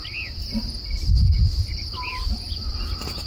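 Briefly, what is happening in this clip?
Steady high insect chorus, trilling without a break.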